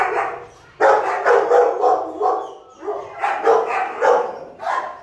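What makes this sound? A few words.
dog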